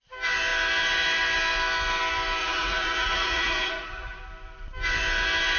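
Hockey goal horn sounding loudly, with several steady tones at once. It starts abruptly, drops away for about a second near the end, then sounds again at full strength.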